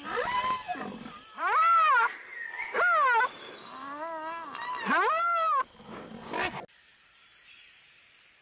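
A run of loud, roar-like animal calls, each rising and then falling in pitch, the three strongest about a second and a half apart. They stop suddenly about six and a half seconds in, leaving a faint hiss.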